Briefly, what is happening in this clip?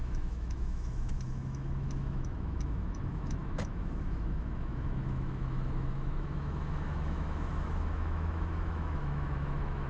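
Car cabin noise of engine and tyres while driving.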